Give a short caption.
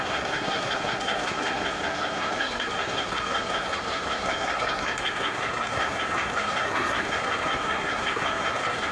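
ALCo RSD-16 diesel-electric locomotive's 16-cylinder ALCo 251 engine working as it approaches with a loaded train of hopper cars.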